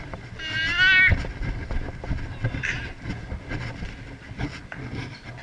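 A toddler's high, wavering squeal about a second in, lasting under a second, with scattered knocks and bumps.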